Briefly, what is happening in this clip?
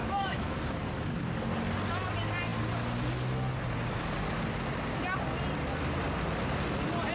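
Steady traffic noise from a busy multi-lane highway.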